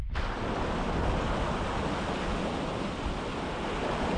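Sea swell surging and washing over rocks at the water's edge, a steady rush of water, with wind rumbling on the microphone.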